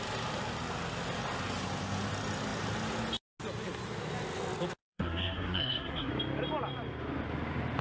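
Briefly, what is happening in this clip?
Street traffic: vehicle engines running steadily.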